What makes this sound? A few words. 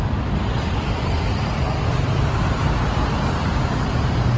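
traffic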